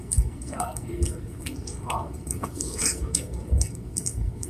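Chihuahua licking food off a person's fingers, its mouth making faint, irregular wet clicks and smacks, a few each second.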